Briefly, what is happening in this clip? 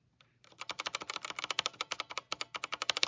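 Keys of a Womier WK61 mechanical keyboard with red linear switches being pressed rapidly.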